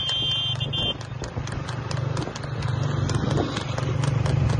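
A harness horse's hooves clattering on asphalt at a fast trot while pulling a tanga cart, over the steady running of a motor vehicle's engine alongside. A brief high, broken beeping tone sounds in the first second.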